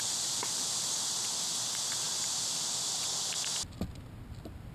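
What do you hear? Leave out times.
A steady, high-pitched insect chorus, with a few light clicks of a squirrel's claws on a clear plastic sheet.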